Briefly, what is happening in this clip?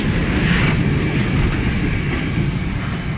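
Freight train of tank wagons rolling past close by.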